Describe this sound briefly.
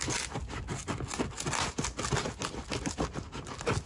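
Folding knife blade slitting along the seam of a cardboard ration box, cardboard scraping and tearing in short sharp strokes, with the box rubbed and handled in between.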